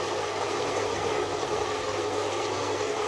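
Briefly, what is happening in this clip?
Small metal lathe running steadily at constant speed, its motor and gearing giving an even hum.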